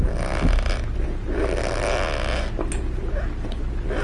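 Crunching in bursts about a second long, turning into shorter crackles near the end, over a steady rain background.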